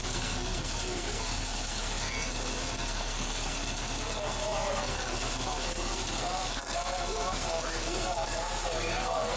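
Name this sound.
car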